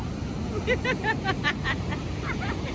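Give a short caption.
Surf washing up the beach, with wind rumbling on the microphone.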